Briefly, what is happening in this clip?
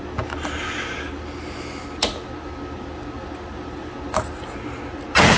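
A paintless-dent-repair bridge puller working a hot-glue tab on a steel hood panel.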